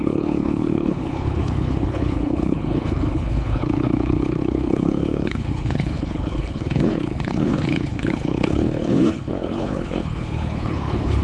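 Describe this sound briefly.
Single-cylinder enduro dirt bike engine running hard, its pitch rising and falling as the throttle is worked over rocky ground.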